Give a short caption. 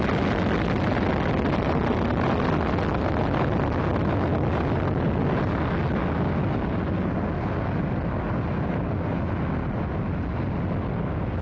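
McDonnell Douglas MD-80's two rear-mounted Pratt & Whitney JT8D turbofans run up to takeoff thrust for the takeoff roll.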